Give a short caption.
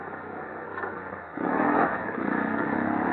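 Shineray 250 quad ATV engine revving up and falling back again and again as it is ridden hard over rough ground. The chassis clatters and knocks over the bumps.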